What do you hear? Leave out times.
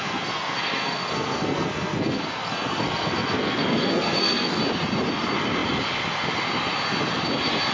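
Twin-engine jet airliner taxiing past at low thrust.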